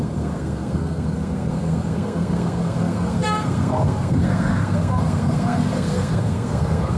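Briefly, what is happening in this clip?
A diesel-electric locomotive drawing a passenger train slowly into a station, its engine a steady low drone that grows a little louder as it approaches.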